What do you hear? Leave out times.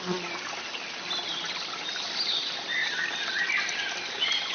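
Water trickling steadily.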